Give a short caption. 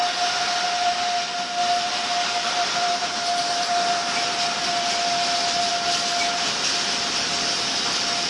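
Freight train passing, hauled by an ÖBB Taurus electric locomotive.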